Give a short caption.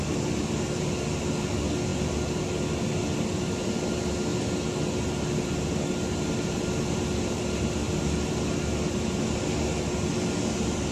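Steady ambient hum and hiss with a constant low tone and a fainter higher one, unchanging throughout with no distinct events.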